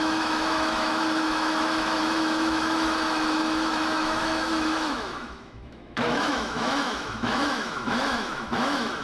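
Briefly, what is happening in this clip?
Countertop blender motor on its pulse setting, whipping cream into chantilly.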